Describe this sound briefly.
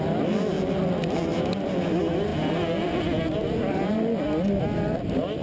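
Several motocross bike engines running hard in a close racing pack, their pitches rising and falling constantly as the riders work the throttle and shift, heard loud from a camera riding on one of the bikes.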